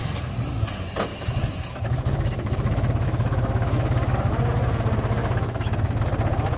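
Mahindra 265 DI tractor's three-cylinder diesel engine running steadily with a rapid, even beat as it pulls a disc harrow through the soil. It is a little quieter for a couple of seconds near the start.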